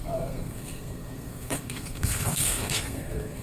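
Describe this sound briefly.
Handling noise of neckband Bluetooth earphones and their cables being moved over a phone: a few small clicks and taps.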